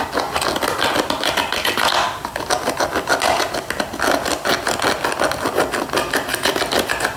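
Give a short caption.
Pointed metal pick scraping and picking pressed eyeshadow powder out of a plastic toy makeup palette.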